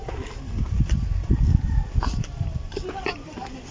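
Footsteps of people walking down a concrete walkway, irregular steps over a low rumble on the microphone.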